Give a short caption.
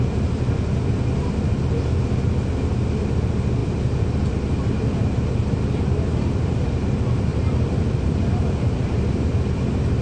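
The Cummins ISL9 diesel of a 2011 NABI 416.15 transit bus, heard from inside the cabin, running steadily at an even pitch with no revving. A faint steady high tone sits above it.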